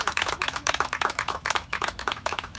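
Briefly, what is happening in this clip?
Small audience applauding.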